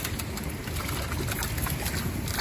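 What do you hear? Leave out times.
Steady low rumble of wind on the microphone over flowing river water, with scattered short splashes and drips of water from a wet cast net being gathered up.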